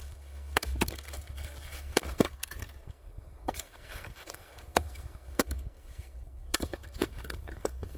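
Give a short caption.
Fiskars splitting axe chopping firewood on a stump block: repeated sharp strikes, spaced irregularly, as rounds split apart, with split pieces knocking against the block and the pile.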